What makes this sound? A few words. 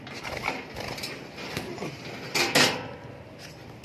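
birdcage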